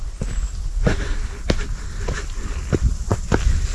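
Footsteps of a hiker walking up a dirt mountain path, a step roughly every half second, over a steady low rumble.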